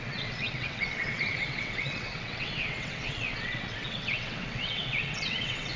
Dawn chorus at Trsteník valley in National Park Muránska Planina.